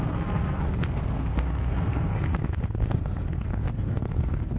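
Harley-Davidson Road Glide's V-twin engine pulling away and accelerating under the rider. Wind buffets the helmet or handlebar microphone with crackles from about two seconds in.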